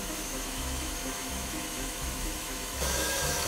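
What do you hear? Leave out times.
KitchenAid stand mixer motor running faint and steady with a light whine, its wire whisk beating meringue.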